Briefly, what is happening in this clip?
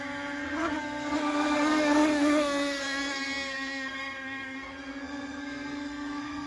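Radio-controlled speedboat running at speed, a steady high-pitched motor buzz that wavers slightly in pitch.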